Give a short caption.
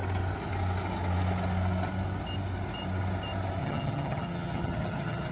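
Rice combine harvester's diesel engine running steadily as it cuts and threshes rice, with a deep, even hum.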